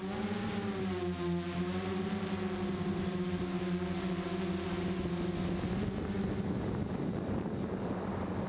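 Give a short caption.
X8 coaxial multirotor's eight electric motors and propellers running loudly, heard from a camera mounted on the aircraft.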